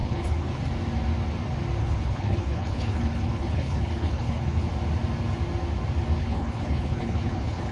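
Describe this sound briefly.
Steady low mechanical rumble, with a faint hum that breaks off and comes back.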